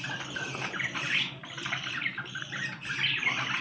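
A cage of budgerigars chattering together: many short chirps overlapping in a busy, unbroken twitter.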